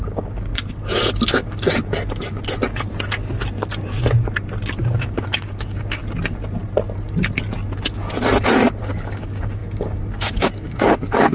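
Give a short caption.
Close-miked eating sounds: a person biting and chewing soft food, with many quick wet mouth clicks and smacks and a few louder bursts of chewing.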